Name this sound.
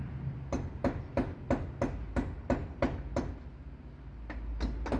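rooster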